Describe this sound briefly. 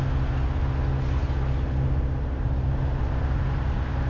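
Sailing yacht's inboard diesel engine running steadily while motoring, a low even drone with a hiss of wind and water over it.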